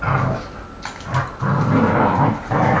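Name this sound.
dog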